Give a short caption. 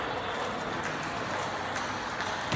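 Table tennis ball clicking off the bats and table in short, sharp taps.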